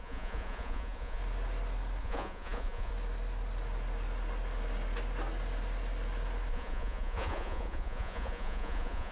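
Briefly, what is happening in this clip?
A timber truck's engine runs steadily while logs are loaded, with several sharp wooden knocks scattered through it as logs are set down.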